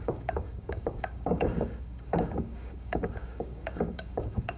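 Wooden rolling pin rolling puri dough thin on a wooden board: a quick, irregular run of light wood-on-wood clicks and knocks, with a couple of louder knocks in the first half.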